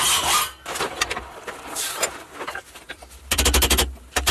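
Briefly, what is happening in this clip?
Hacksaw cutting into a forged steel bar to saw out the tenon between the tines.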